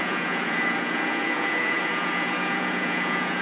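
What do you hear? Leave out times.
Lionel O-gauge freight cars rolling at track speed over model railway track, making a steady rolling rumble of wheels on rails.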